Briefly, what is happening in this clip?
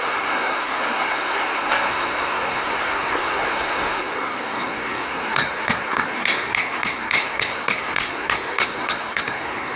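Steady rush of a river.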